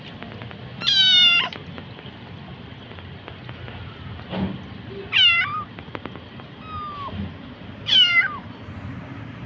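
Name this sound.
kitten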